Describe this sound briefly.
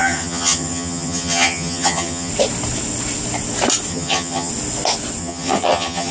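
Hands handling a plastic push-bubble game toy: light, irregular clicks and taps of plastic.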